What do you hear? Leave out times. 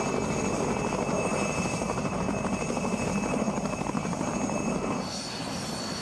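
Small helicopter running on the ground with its rotor turning: steady engine and rotor noise with high, steady whines.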